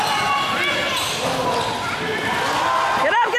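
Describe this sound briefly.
Many overlapping voices echoing in a gymnasium.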